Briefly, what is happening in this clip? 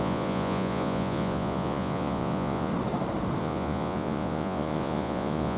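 Engines of small outrigger fishing boats running steadily with a low hum as the boats motor through the surf, over the wash of breaking waves.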